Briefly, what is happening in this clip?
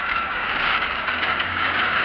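Off-road vehicle driving fast along a dirt track, its engine running under load beneath a loud, steady rush of wind and road noise.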